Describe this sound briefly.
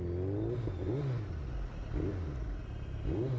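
Suzuki Hayabusa's inline-four engine through a loud exhaust, running at low speed with several short throttle blips, the revs rising and falling each time.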